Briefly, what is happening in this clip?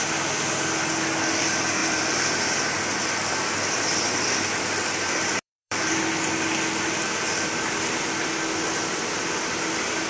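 Plastic pipe extrusion machine running.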